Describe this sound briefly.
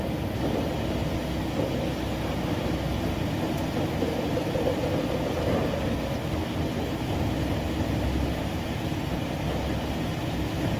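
A diesel engine idling steadily, a continuous low drone that neither rises nor falls.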